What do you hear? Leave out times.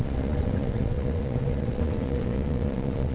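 Claas Lexion combine harvester working steadily through standing wheat: a continuous heavy engine and threshing drone with a steady high whine over it.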